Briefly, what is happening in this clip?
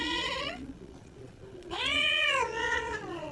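Cat caterwauling.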